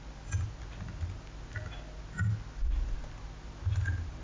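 Computer keyboard being typed on slowly: about half a dozen separate keystrokes, each a faint click with a dull thump.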